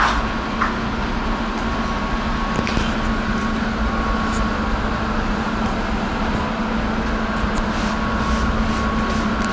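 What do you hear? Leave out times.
Large-format inkjet printer running as it prints a banner: a steady mechanical hum with a faint high held tone and a few light clicks.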